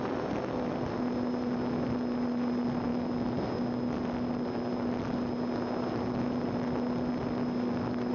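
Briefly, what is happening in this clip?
Brushless electric motor and propeller of an E-flite Apprentice S15e RC plane running at a steady pitch, heard from a camera strapped to the airframe, with wind rushing over the microphone.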